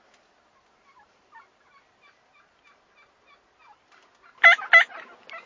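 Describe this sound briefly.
Wild turkeys calling.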